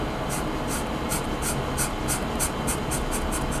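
Felt-tip art marker rubbing on sketchbook paper in faint, quick short strokes, about four a second, as a small area of a drawing is coloured in.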